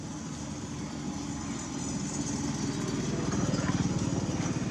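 A small engine running steadily, growing louder through the middle and loudest about four seconds in.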